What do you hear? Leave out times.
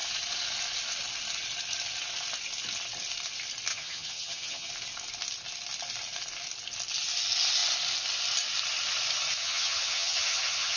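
Chicken wings sizzling and crackling in hot cooking oil.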